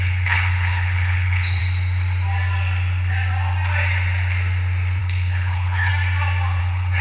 Muhlenberg College Hillel, West Chew Street, Allentown, PA, USA - Basketball Practice